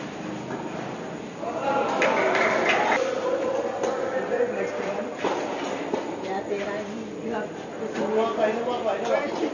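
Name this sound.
tennis ball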